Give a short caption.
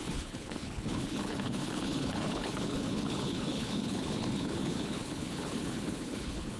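Dog sled running over snow behind a team of huskies: the runners hiss and scrape on the snow while wind buffets the microphone.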